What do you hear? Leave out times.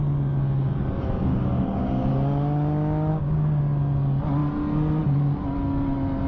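Yamaha MT-09 SP's inline-three engine through an Arrow full exhaust system, heard from on board while riding hard.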